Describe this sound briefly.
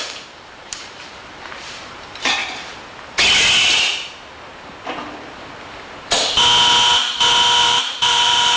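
Pneumatic can crusher cycling: sharp clicks of its air valves and cylinders.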